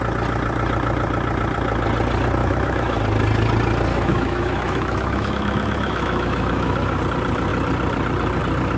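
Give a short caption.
Kubota MU4501 tractor's four-cylinder diesel engine running steadily at idle.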